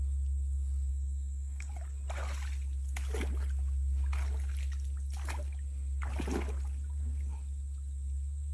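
Splashing and sloshing in shallow, muddy stream water as a person wades and reaches into it at a set fishing line. There are about five separate splashes between one and a half and six and a half seconds in.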